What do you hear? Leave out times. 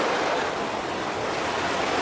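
Sea water washing against the shore.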